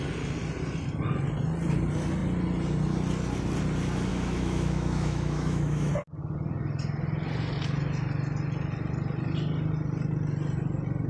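Motorcycle engine running steadily at riding speed, with wind and road noise heard from the bike itself. The sound cuts out for an instant just past halfway, then carries on as before.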